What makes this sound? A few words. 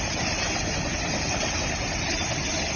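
train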